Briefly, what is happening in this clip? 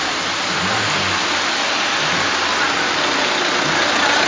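A line of cars driving slowly past close by, one after another: steady engine and tyre noise on the road, swelling a little as each car passes.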